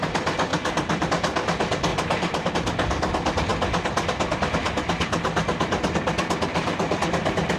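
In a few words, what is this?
engine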